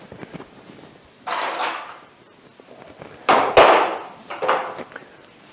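Handling noises as a ratchet strap with a metal hook is picked up: a rustle about one and a half seconds in, then a sharp knock and clatter around three and a half seconds in, and a smaller knock a second later.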